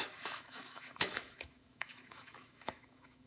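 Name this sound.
plastic pouch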